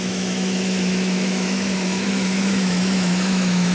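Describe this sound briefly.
Super stock pulling tractor's engine running flat out under load during a pull.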